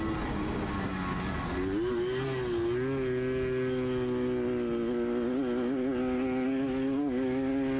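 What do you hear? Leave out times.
Suzuki AX 100 two-stroke single-cylinder engine at full throttle, running at high revs.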